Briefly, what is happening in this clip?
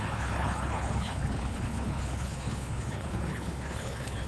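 Outdoor background ambience: a steady low hum and hiss, with faint short bird chirps scattered through and a thin steady high-pitched tone.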